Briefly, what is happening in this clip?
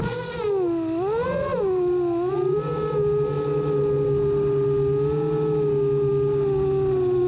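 Onboard sound of an RC plane's electric motor and propeller.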